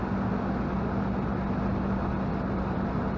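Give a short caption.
Spitfire engine running steadily in cruising flight, heard from inside the cockpit: one constant low note over a rushing of air.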